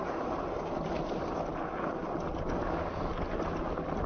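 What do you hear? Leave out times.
Wind buffeting the handlebar-mounted microphone over the rumble of an e-bike's tyres on a dirt and gravel trail while riding.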